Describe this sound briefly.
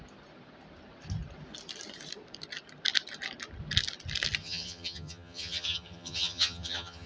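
Plastic snack packets crinkling and rustling as they are handled.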